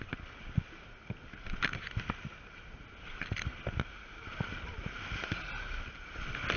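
White-water river rapids rushing around an inflatable raft, with frequent knocks and bumps against the raft and a loud splash near the end.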